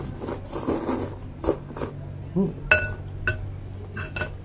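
Broth slurped from a spoon, then chewing with a few short clinks of a spoon against a ceramic bowl, one of them ringing briefly.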